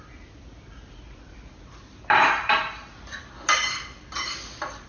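Kitchenware clattering: one sharp clatter about two seconds in, then a utensil clinking and scraping on a plate several times.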